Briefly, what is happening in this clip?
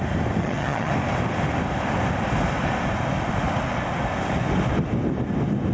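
Claas Lexion 770 Terra Trac combine harvester running steadily under load while harvesting corn with an eight-row corn header.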